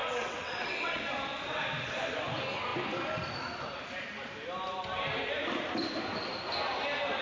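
Balls bouncing and thudding on a sports-hall floor while many students call out and chatter, the whole din echoing around a large gymnasium.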